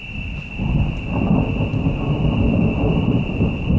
Campo do Gerês, Portugal - Thunderstorm - Thunderstorm
Thunderstorm in the distance, with criquets, owls and ocasional dogs, at Peneda-Geres park, Portugal. Recorded at 4 am in the morning with a SD mixpre6 and a BP4025 XY stereo microphone.